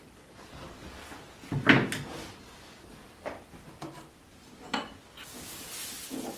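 Light wooden knocks and clacks of pine slat pieces being set down and moved on a plywood workbench, the loudest about one and a half seconds in, with a few softer ones after. Near the end, crinkling of a plastic sheet being spread out.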